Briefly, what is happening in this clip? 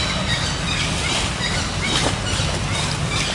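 Outdoor ambience of birds chirping.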